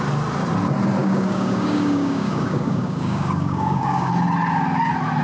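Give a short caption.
Ford Mustang 4.6-litre V8 running with its exhaust valves open, heard from inside the cabin.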